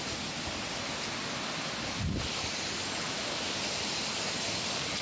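Steady rushing of water on the way up to a waterfall, an even hiss with no break. A dull low bump about two seconds in.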